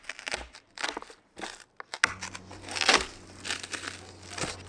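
Plywood being pried and peeled off the rigid foam board it is glued to: the strong adhesive bond crackles and tears in irregular snaps, thickest about three seconds in. A steady low hum comes in about two seconds in.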